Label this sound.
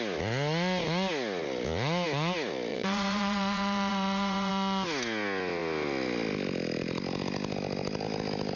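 chainsaw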